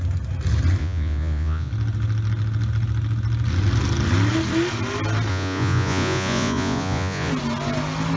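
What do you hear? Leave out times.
Gasser drag-race cars' engines running and revving, their pitch repeatedly rising and falling, with voices alongside.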